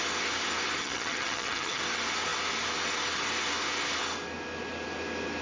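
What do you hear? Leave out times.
Laser welding machine at work: a loud, steady hiss while welding.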